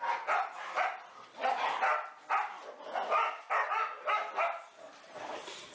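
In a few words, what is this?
dog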